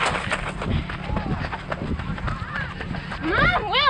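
A girl running, her footsteps and movement heard with wind buffeting the body-worn microphone. Near the end she lets out two short high-pitched cries.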